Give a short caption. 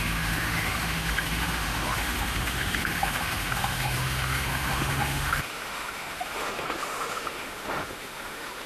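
Water trickling steadily, with a low hum underneath.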